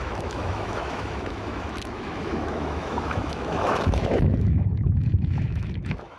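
Water rushing steadily down a water slide under a rider's feet, then a splash into the pool about three and a half seconds in. It is followed by a muffled, low underwater rumble that cuts off about six seconds in.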